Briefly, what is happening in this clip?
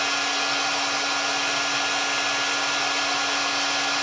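Heat gun blowing steadily with a motor hum, shrinking heat-shrink tubing over a wire splice.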